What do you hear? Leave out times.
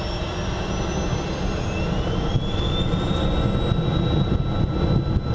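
Twin turbofan engines of an Embraer Phenom 300 heard from inside the cockpit on the takeoff roll.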